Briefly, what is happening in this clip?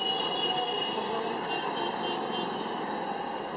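Busy street traffic din: a steady mix of traffic and crowd noise, with many overlapping high-pitched squeals and rings coming and going.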